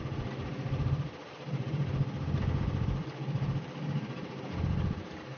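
Low, steady engine rumble on a fishing boat, uneven in loudness, swelling and easing every second or two.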